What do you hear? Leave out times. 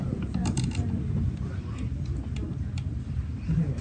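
Students tapping their feet on the floor: scattered, irregular light taps and clicks.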